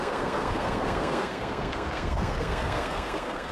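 Sea surf washing against shoreline rocks, a steady rushing wash, with wind buffeting the microphone in low gusts.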